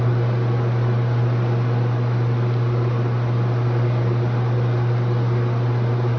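A steady machine drone: a low electric-motor hum under an even rushing noise, with no change in pitch or level.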